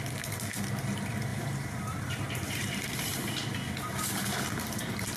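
Scattered small crackles and rustles of dry leaf litter over a low steady hum, with a few faint short chirps.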